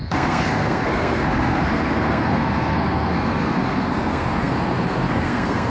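Road traffic on a busy multi-lane avenue: cars and motorcycles passing in a steady din. It starts suddenly about half a second in.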